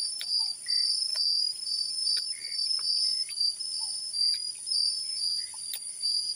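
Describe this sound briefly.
Night insect chorus, crickets trilling steadily: a high, rapidly pulsing trill with a higher even hum above it, dotted with faint scattered clicks.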